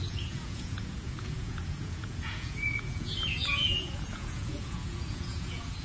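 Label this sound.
animal calls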